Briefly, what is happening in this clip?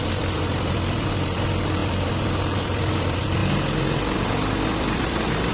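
Band sawmill running steadily and cutting lengthwise through a large trembesi (rain tree) log.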